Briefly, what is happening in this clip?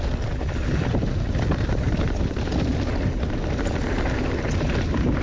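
Mountain bike rolling fast down a rocky, gravelly trail: tyres crunching and rattling over loose stones with the bike clattering on every bump, under steady wind buffeting the microphone.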